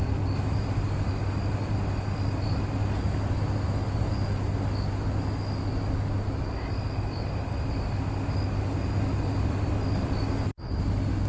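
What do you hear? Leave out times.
Crickets chirping steadily in the night over a constant low hum.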